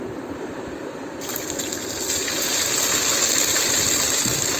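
Ground garlic paste sizzling in hot oil with curry leaves. The sizzle is steady, and about a second in it grows louder and brighter.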